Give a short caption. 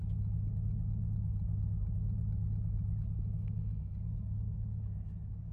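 Pontiac Parisienne engine idling through its newly built twin exhaust, a steady deep rumble from the two tailpipes.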